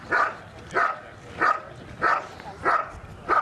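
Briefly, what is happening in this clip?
A protection dog barking steadily at a helper hidden in a blind: the hold-and-bark phase of a protection routine.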